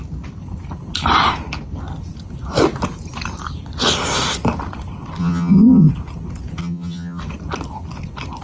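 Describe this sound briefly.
Close-up eating sounds: a person chewing soft stewed eggplant and chicken in coconut milk, with wet smacks and clicks of the mouth at uneven intervals.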